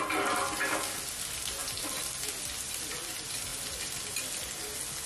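Diced onions dropped into hot groundnut oil, sizzling loudest in the first second as they hit the oil, then settling into a steady frying hiss.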